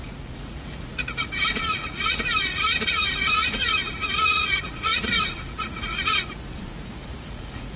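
Male tsetse fly buzzing its wings in copulatory courtship while mounted on the female. It is a series of buzzy pulses lasting about five seconds, starting about a second in, with the pitch wavering up and down.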